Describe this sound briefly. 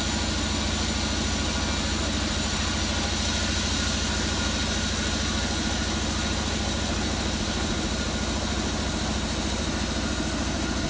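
Sawmill band saw running steadily while it rips a waru log lengthwise into boards: an even machine drone with a hiss from the blade cutting.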